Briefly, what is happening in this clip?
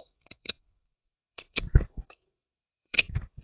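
BPS Bushmate bushcraft knife cutting and shaving into a thick wooden stick.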